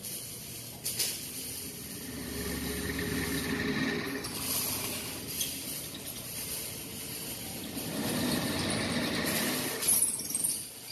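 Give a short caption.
Drill press boring holes through painted steel bars.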